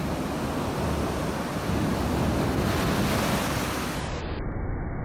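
Ocean surf: small waves breaking and washing up a sandy beach as foam, a steady wash that swells louder around the middle as a wave runs in.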